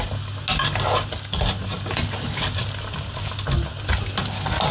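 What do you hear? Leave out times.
Irregular clinks and knocks of metal kitchenware, a pot lid and utensils handled around a large aluminium cooking pot, over a steady low hum and the hiss of the soup cooking in the pot.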